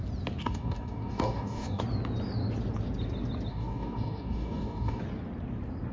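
Tennis ball hit by rackets and bouncing on a hard court: a few light pops and one sharp, loud racket hit about a second in. Birds chirp in the background.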